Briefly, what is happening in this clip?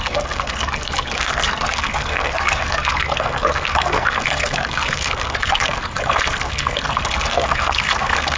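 A small stream trickling over mossy rocks and splashing into a shallow pool: a steady, even babble of many little splashes.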